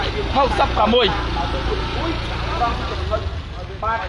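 People talking for about the first second, then fainter scattered voices over a steady low rumble.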